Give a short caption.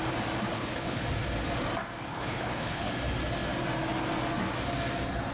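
Fadal VMC 3016 CNC vertical machining centre running with its table traversing under servo drive: a steady, loud machine noise with a constant high whine and a few light knocks.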